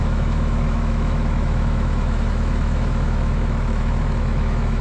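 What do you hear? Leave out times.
Farm tractor's diesel engine running steadily under load as the tractor pushes soil with its rear blade.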